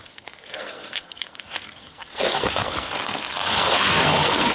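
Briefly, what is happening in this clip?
Footsteps crunching in snow.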